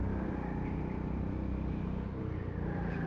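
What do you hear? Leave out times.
Onboard sound of a Rimo Evo 5 rental go-kart's 200cc Honda single-cylinder four-stroke engine running hard. Its pitch rises and falls repeatedly as it accelerates and slows through the corners, the tyres squeal briefly in several corners, and there are a few sharp knocks.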